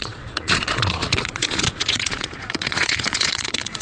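Foil-and-plastic bait pouch of Berkley PowerBait crinkling and crackling in the hands as it is handled, a dense run of irregular sharp crackles.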